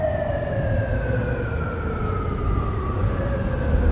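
A single sustained tone that slides slowly down in pitch, over a low rumble, and cuts off just after the end.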